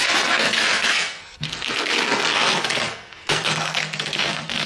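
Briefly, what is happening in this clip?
Clear plastic wrap being pulled and peeled off a battery case, crinkling and crackling in about four spells with short breaks between.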